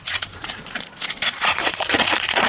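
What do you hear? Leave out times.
Foil trading-card packet torn open and crinkled by hand.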